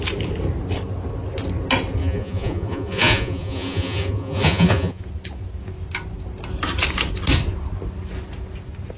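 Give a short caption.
Small handling noises as wiring connectors and loose hardware are worked under a scooter frame: scattered light clicks and rattles.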